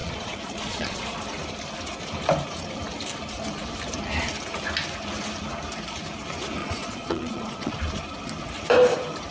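Wooden spatula stirring a saucy stir-fry in a frying pan, over a steady hiss of the food cooking. A few sharp knocks of the spatula against the pan come every two or three seconds, the loudest near the end.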